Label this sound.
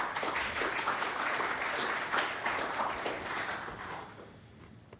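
crowd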